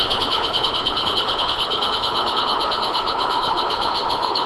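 Live-steam garden-railway narrow-gauge locomotive running, its steam exhaust hissing in a rapid, even beat of about eight to nine a second.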